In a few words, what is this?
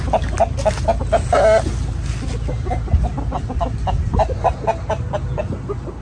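chicken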